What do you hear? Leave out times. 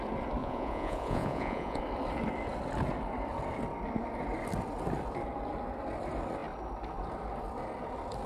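1/10-scale RC crawler's electric motor and geared drivetrain whirring steadily as it climbs loose dirt, with a few sharp clicks from the tyres and chassis on clods and stones.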